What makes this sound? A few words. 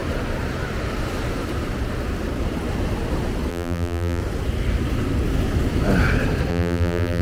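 ocean waves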